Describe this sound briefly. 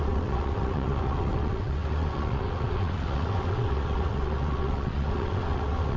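Loud, steady wind rush on the microphone of a bicycle descending at about 33 mph, with road noise and a constant hum running underneath.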